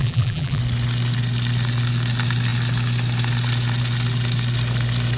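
Water from a garden hose pouring and splashing steadily onto the ground, a constant hiss, with a steady low hum beneath it.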